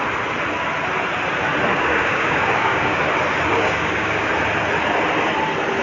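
Electric heat gun blowing a steady hiss of hot air, used to heat-shrink window tint film onto a car's glass.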